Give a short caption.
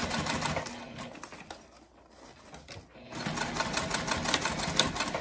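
Juki TL2010Q semi-industrial straight-stitch sewing machine stitching a seam through layered fabric.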